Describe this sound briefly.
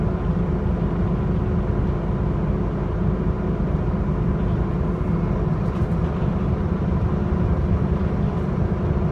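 Cabin sound of a Scania Citywide LFA articulated city bus: the engine running steadily with a low drone and a few steady tones.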